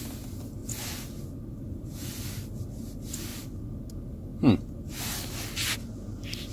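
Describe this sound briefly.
Steady low rumble inside the cabin of an idling car.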